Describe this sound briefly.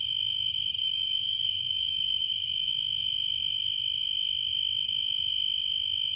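Steady, unbroken chorus of insects such as crickets, a high continuous trill with no breaks, over a faint low hum.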